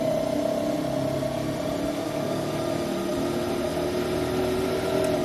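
Diesel air heater's blower fan running through a start attempt: a steady motor whine with a second, lower tone that slowly climbs, then drops away near the end as the fan slows. The start attempt is with a new glow plug and burner mesh, and it does not take.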